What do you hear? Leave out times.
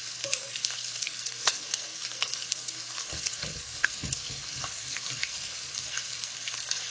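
Chicken pieces frying in hot oil in a frying pan: a steady crackling sizzle that grows gradually louder.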